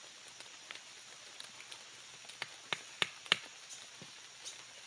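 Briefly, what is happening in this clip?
Machete blade chopping into wood sticks.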